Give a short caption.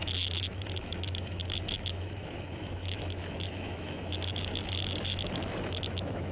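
Onboard sound of a vehicle riding along a winding road: a steady low drone with wind rushing and crackling over the microphone.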